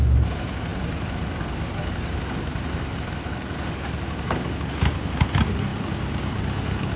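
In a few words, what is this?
jeep engine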